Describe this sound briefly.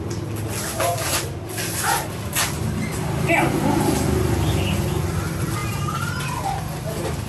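Plastic bags and snack packaging rustling and clicking as they are handled, over a steady low hum.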